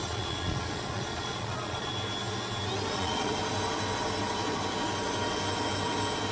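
Electric stand mixer running at high speed, its flat beater churning thick choux pastry dough with eggs in a steel bowl: a steady motor noise with a high whine that rises a little in pitch about three seconds in.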